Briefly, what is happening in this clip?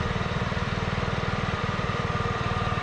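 Simplicity 2010 garden tractor's engine running at a steady speed without a break while the tractor pulls a cultivator through the soil.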